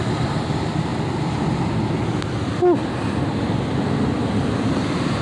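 Steady rushing outdoor noise, like wind and surf on a phone microphone, with one short falling vocal sound about three seconds in.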